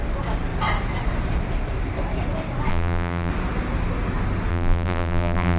Tangwei St., Jiaoxi Township - Corner
Traffic Sound, In front of the restaurant
Sony PCM D50+ Soundman OKM II